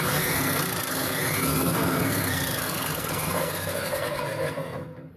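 A circular saw's electric motor spins a homemade wood-chipper drum of stacked blades through a shaft on a spin test, with a whine that rises and falls in pitch. It winds down and fades out near the end. The drum spins freely.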